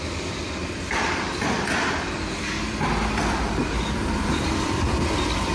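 Footsteps scuffing on a bare concrete floor, a handful of short steps, over a low steady hum.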